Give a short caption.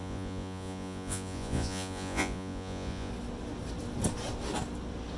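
Chef's knife slicing cod fillets on a plastic cutting board, the blade knocking on the board in about six soft taps, over a faint steady hum.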